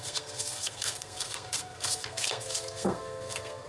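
A tarot deck being shuffled and handled: a run of light, papery card clicks and slides, with one sharp tap about three seconds in.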